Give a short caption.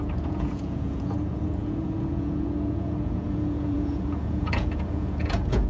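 Excavator's diesel engine and hydraulics running steadily under load, a constant drone with a steady hum, heard from inside the operator's cab. Scattered knocks and clanks come through as the bucket works stumps and dirt.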